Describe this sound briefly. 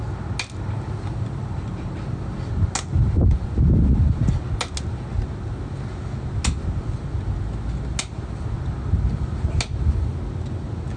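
Hoof-trimming tools working an overgrown horse hoof.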